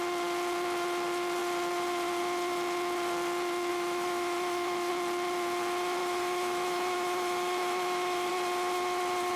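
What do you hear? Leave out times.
Stainless-steel valveless pulsejet running steadily on propane at reduced fuel pressure: a loud, continuous pitched drone whose pitch creeps up slightly as the engine heats.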